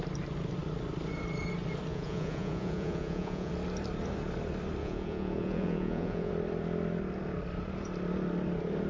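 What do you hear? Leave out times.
Motorcycle engine running steadily under way, heard from the rider's position over road and wind noise.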